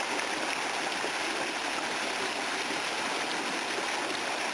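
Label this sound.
flowing water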